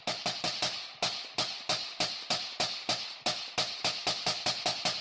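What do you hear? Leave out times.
Suppressed Bushmaster ACR rifle firing.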